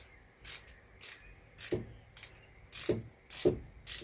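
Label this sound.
ratchet wrench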